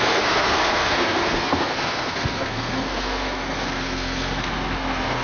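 A vehicle driving slowly onto a recycled-plastic bridge deck from a sandy road: steady tyre and road noise with a faint low hum, a little louder at the start and easing after about a second.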